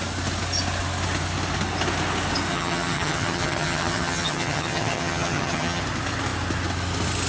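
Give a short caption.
Large-scale garden-railway model of a BNSF diesel locomotive running along its track: a steady low hum from its motor with wheel and rail noise and a few faint clicks.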